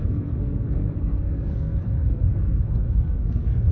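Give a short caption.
Steady low rumble of a vehicle driving on a packed-snow road, heard from inside the cab: engine hum and tyre noise, with a few faint ticks.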